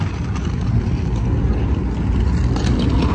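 City street ambience: a steady low rumble of traffic, with a few light knocks.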